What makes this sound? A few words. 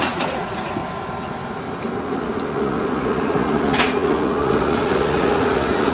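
voices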